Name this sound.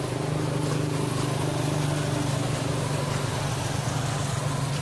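engine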